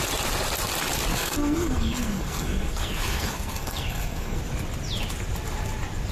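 Radish pakoras deep-frying in a wok of hot oil, a dense crackling sizzle that cuts off about a second in. Then quieter outdoor background with a bird giving about five short falling chirps, one every second or so, and a brief low wavering call near the start of that stretch.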